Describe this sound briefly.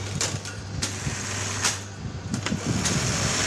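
Industrial buttonhole sewing machine stitching buttonholes in a shirt placket: rapid needle clatter over the steady hum of its motor, breaking off briefly several times.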